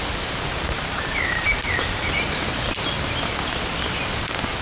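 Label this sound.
outdoor ambience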